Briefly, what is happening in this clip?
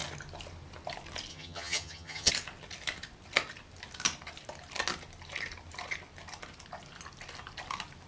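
Doberman eating raw chicken from a glass bowl: wet smacking and chewing, with irregular sharp clicks of teeth and meat knocking against the glass.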